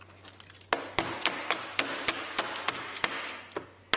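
Metal keys scraped and jabbed hard across a phone's plastic screen protector: a rough scratching with sharp clicks about three or four times a second, starting about a second in and dying away shortly before one last sharp tap near the end.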